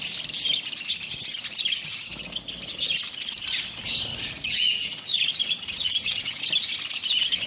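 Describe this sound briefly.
A flock of budgerigars chattering: many high, short chirps overlapping in a dense, unbroken chorus.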